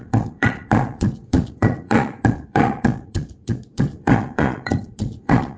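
Wooden pestle pounding garlic and parsley in a glazed ceramic mortar: a steady run of knocks, about three to four a second, some with a short ring from the bowl.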